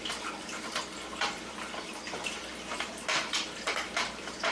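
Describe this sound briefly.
Scattered sharp clicks and taps from a screwdriver and small screws against the NVR's sheet-metal case as the hard drive is screwed in from underneath, over a steady low hum. The clicks come irregularly, a few at a time.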